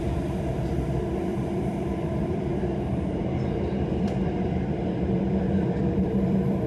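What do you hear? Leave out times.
Bombardier C951 Downtown Line metro train running through a tunnel: a steady rumble of wheels and running gear with traction-motor tones, heard from on board.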